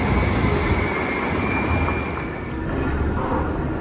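Steady low rumble of city street noise, with a faint high tone early on that fades out a little past halfway.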